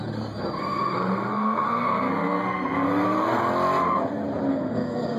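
A car's tyres squeal in a spin while its engine revs climb. The squeal and the revs cut off suddenly about three and a half seconds in.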